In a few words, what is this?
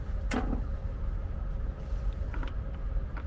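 machinery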